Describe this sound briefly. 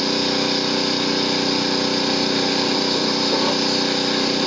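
Gas-engine pressure washer running steadily, its engine hum and high pump whine constant.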